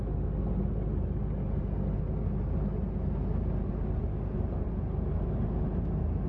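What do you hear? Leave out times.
Steady in-flight cabin noise of a Boeing 767-300ER: a constant rush of airflow with a low engine drone.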